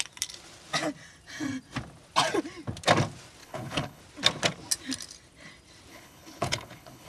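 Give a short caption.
Irregular knocks, clunks and metallic clatters from inside a car's boot as its lid is pushed open and someone moves about in it, bumping against the car body.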